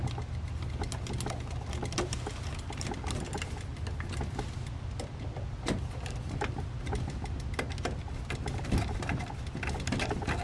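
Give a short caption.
Screwdriver tightening the top-cover screws of a Rochester Monojet one-barrel carburetor: a run of small, irregular metal-on-metal clicks and ticks, a few sharper than the rest, over a steady low hum.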